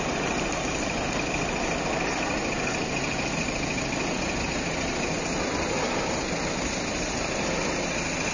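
Steady road-vehicle engine noise, a continuous low hum with a faint steady high tone, typical of trucks idling and running by the roadside.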